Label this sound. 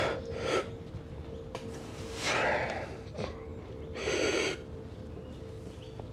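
breathing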